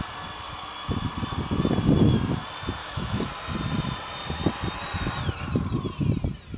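Electric rotary polisher running with a steady whine while its foam pad buffs the freshly painted boat hull, with uneven low rubbing from the pad. Near the end it is switched off and its whine falls away as it spins down.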